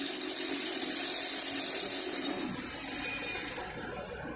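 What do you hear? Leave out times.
Steady high-pitched spray hiss aimed at a motorcycle drum-brake panel and shoes to clean them.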